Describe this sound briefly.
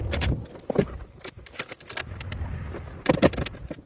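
Small metal bolts and retainers clicking and jingling in the hands as they are fitted to a skid plate, a string of sharp light clinks.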